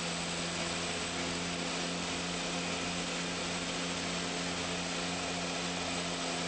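Twin Otter's two turboprop engines and propellers running at a steady drone, heard inside the cockpit: a constant low hum with a thin high whine above it.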